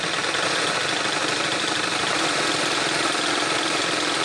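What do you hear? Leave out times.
Motor-driven LEGO V-twin engine model running steadily: a continuous whirring clatter of plastic gears and pistons.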